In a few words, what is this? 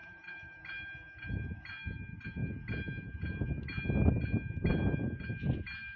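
crossing bell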